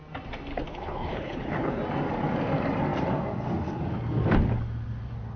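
Honda Odyssey power sliding door running on its motor: a few clicks, then a steady mechanical whir as the door travels, ending in one loud clunk near the end. The door is failing to latch shut.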